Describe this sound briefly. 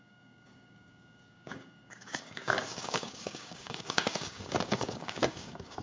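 Folded paper leaflet being unfolded and handled.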